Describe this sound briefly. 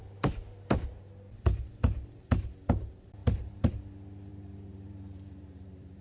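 A hammer driving roofing nails through rolled asphalt roofing into the roof deck.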